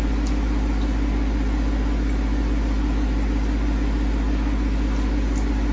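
Steady low hum with an even hiss over it, constant in level, with a couple of faint ticks.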